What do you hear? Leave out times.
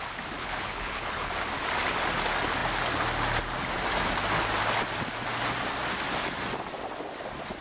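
Toyota Land Cruiser wading through deep floodwater: a steady rush of churned water along its side, with a low engine drone underneath and wind on the microphone.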